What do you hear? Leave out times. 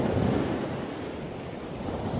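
Ocean surf.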